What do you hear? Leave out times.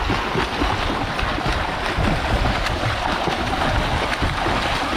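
Continuous, irregular splashing of several children swimming front crawl close by, their arm strokes and kicking legs churning the river water.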